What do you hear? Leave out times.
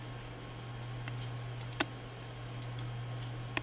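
Computer mouse clicking a few times, short sharp clicks spaced irregularly, over a steady low hum.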